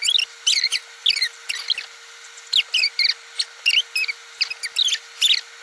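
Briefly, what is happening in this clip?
Black marker scratching on paper in many short, quick strokes while rows of scales are drawn, the sound sped up so the strokes come out high and squeaky.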